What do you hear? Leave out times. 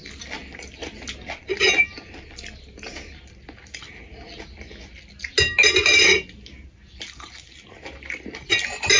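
Metal spoon and fork clinking and scraping against a ceramic soup bowl in scattered light clicks.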